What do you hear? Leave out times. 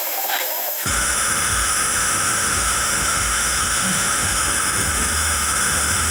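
Dental suction running through the tubes of a dry-field cheek retractor: a steady hiss.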